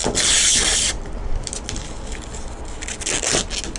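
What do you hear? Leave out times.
Plastic protective film being peeled off a clear tablet case and crinkled, in several noisy surges, among repeated clicks and knocks as the case is handled.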